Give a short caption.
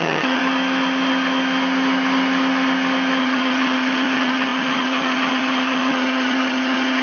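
Mito stand mixer motor running at speed 10 with a steady whine, its beater whipping thick cake batter of eggs, sugar, palm sugar and flour in a covered steel bowl.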